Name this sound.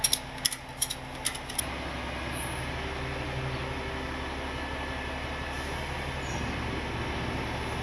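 ratchet strap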